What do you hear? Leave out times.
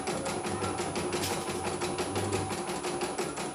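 CNY E900 portable computerized embroidery machine stitching out a design: steady, rapid needle strokes over a constant motor hum.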